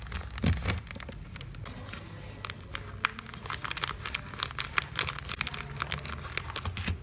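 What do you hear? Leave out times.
Clear plastic sleeve filled with soft stuffing crinkling and crackling as hands press, rub and smooth it over a spiral notebook, with many sharp crackles and scrapes.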